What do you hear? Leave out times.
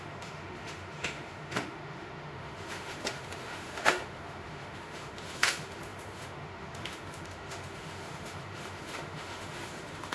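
An electric fan running with a steady hum, under irregular crinkling of bubble wrap and light clicks and taps of small cardboard boxes being handled.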